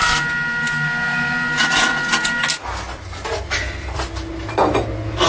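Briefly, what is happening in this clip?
Metalworking on a welded sheet-steel box.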